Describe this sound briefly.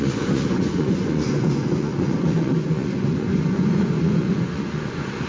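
NJ Transit push-pull commuter train hauled by a GP40PH-2B diesel locomotive going by.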